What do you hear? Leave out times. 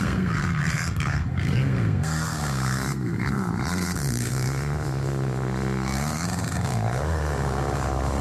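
Dirt bike engine revving hard under full throttle up a steep hill climb, its note repeatedly rising and dropping as the rider works the throttle and shifts.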